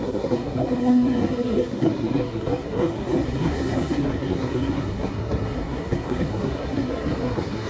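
Passenger train running past on the rails: a steady rumble of wheels with rapid clattering over the track.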